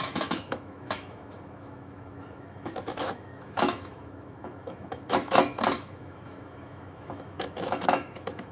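A serrated vegetable peeler scraping strips of skin off a bottle gourd, in a series of short, irregularly spaced strokes.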